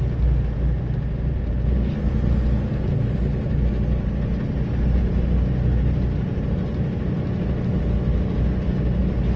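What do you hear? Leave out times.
Truck engine running steadily, a constant low rumble with no change in pitch.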